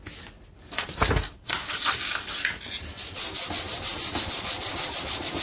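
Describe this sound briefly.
A water stone being rubbed back and forth on sandpaper to flatten its dished face, a gritty scraping.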